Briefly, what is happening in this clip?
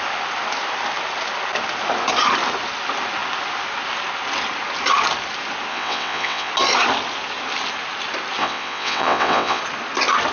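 Metal spoon stirring and scraping through elbow macaroni and chicken in a hot frying pan, over a steady sizzle.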